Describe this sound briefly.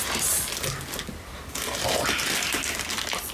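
Plastic poly mailer bag crinkling and rustling as it is handled and pulled open, with scattered small clicks.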